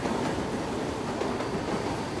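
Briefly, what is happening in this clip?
Electric commuter train passing a station platform at speed, its wheels running loud and steady on the rails.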